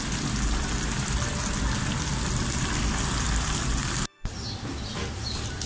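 Tomato, onion and chilli sauce sizzling steadily in a nonstick frying pan. About four seconds in, it cuts off abruptly, followed by a few faint high chirps.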